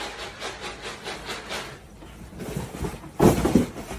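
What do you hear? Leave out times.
Scratching and scraping against cardboard, rough and repeated, as from a cat clawing inside a cardboard box.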